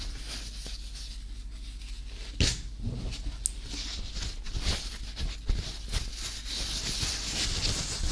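Close-up scratching, rubbing and small clicks of fingers and a tissue against the silicone ears of a binaural dummy-ear microphone, with one sharper tap about two and a half seconds in. The rustling grows toward the end.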